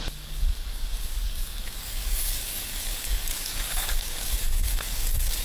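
Wood campfire crackling and hissing under slices of beef tongue sizzling on a wire grill, with scattered sharp pops over a steady low rumble.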